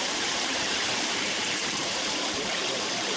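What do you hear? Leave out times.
Miniature railway train running along the track behind a miniature class 73 electric locomotive: a steady rumble of the wheels on the rails.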